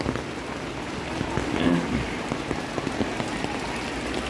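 Steady rain falling on wet ground and stall awnings, an even hiss dotted with many small drop ticks.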